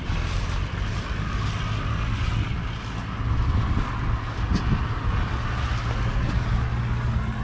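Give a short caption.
Allis-Chalmers HD15A crawler's GM 6-71 six-cylinder two-stroke diesel idling steadily.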